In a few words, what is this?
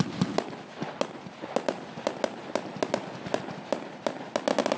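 fireworks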